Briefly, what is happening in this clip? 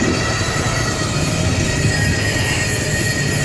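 Smittybilt X2O electric winch running under load with a steady whine while it pulls a Toyota Tacoma backward out of deep mud, mixed with engine noise.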